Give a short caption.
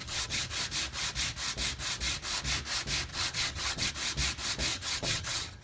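A small wooden model part rubbed by hand back and forth on a sheet of sandpaper fixed to a board.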